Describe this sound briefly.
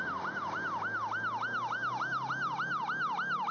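Fire truck sirens over the rumble of the engines: a siren falling in pitch as it winds down.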